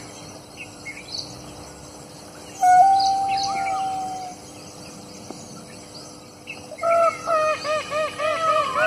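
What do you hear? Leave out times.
Outdoor birdsong: small birds chirp in quick clusters.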